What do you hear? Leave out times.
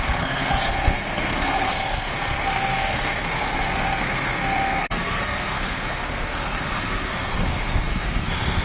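Street traffic noise.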